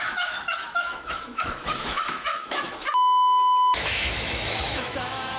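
A steady, high edit bleep tone lasting just under a second, about three seconds in, the loudest sound here, cutting off a loud, jumbled stretch of sound; a bass-heavy beat comes in right after it.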